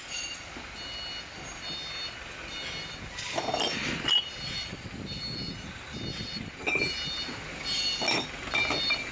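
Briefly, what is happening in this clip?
Cast-iron dumbbell plates and metal bar parts clinking and knocking as they are set into a moulded plastic carry case. Behind them runs a steady low engine rumble with repeated short high beeps.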